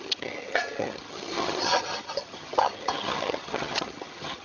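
Small metal bowl clinking and knocking as it is set down on the floor and the brake bleed tube is fed into it, with handling noise between. There are a few light metallic clinks, one ringing briefly about a second in.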